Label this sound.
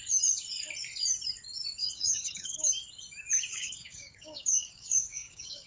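birds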